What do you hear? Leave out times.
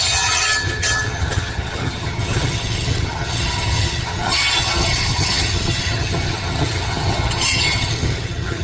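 Loaded CSX coal cars of a freight train rolling past: a steady low rumble of steel wheels on the rails.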